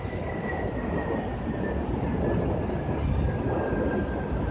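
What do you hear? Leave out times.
Steady low rumble from a large vehicle, with a thin high whine that slowly falls in pitch.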